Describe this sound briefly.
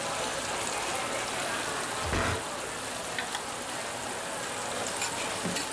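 Beaten egg sizzling in butter on a flat-top steel griddle, a steady crackling hiss.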